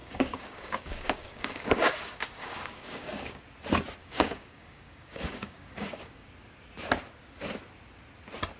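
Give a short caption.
Laundry basket being handled: a run of short, irregular knocks and clicks with faint rustling between.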